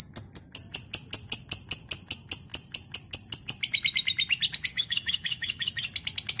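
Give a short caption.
Lovebird chattering in one long, rapid, unbroken high-pitched trill.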